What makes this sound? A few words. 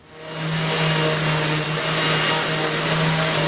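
orbital sander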